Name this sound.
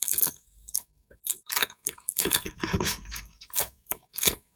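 silicone mold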